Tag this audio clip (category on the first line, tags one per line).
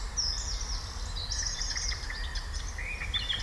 Soundscapes > Nature
phenological-recording
meadow
nature
raspberry-pi
soundscape
field-recording
alice-holt-forest
natural-soundscape